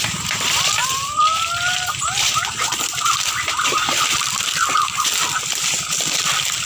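Footsteps pushing through forest undergrowth: irregular crackling of dry leaves and twigs underfoot. A short rising whistle comes about a second in.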